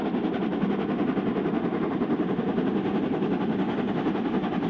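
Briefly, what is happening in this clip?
Steam locomotive working a goods train, its exhaust beating fast and evenly.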